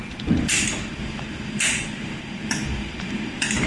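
200 W jewelry laser welding machine running with a steady hum, punctuated by short, sharp snaps about once a second as it fires pulses.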